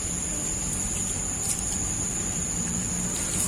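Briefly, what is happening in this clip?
Insects chirring steadily outdoors in tropical greenery, a continuous high-pitched drone, with a few faint ticks from the hearth.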